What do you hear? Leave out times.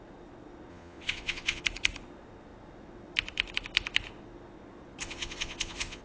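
Typing on a Frog by Geonworks mechanical keyboard with an aluminium plate and vintage Cherry MX Black linear switches (lubed stems): eight short runs of keystrokes with brief pauses between them, the last run the longest and fullest.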